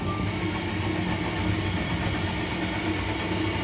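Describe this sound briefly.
Small tractor engine running steadily with a low hum, under outdoor noise.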